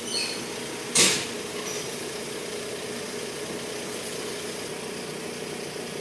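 A steady engine idle hum throughout, with one loud clunk about half a second in as the motorcycle is pushed up onto the metal hitch-mounted carrier rack.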